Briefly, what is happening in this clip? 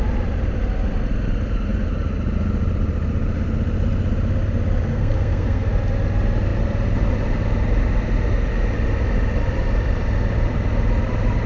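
Motorcycle being ridden at steady speed: the engine runs under a heavy wind rumble on the microphone, with a faint engine tone that drifts slowly up and down in pitch.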